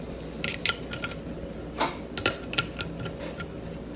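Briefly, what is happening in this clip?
Sharp metallic clicks and taps of a wrench on the float-bowl bolts of a Holley 4412 two-barrel carburetor as the bolts are loosened and turned out.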